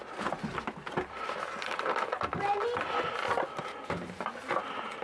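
Handling noise as items are taken out of a cardboard box: rustling with scattered small clicks and knocks as a small metal puzzle tin is lifted out, with faint quiet voices underneath.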